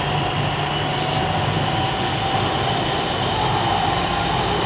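Dubai Metro train running along elevated track, heard inside the carriage: a steady rumble with a low hum and a faint steady whine.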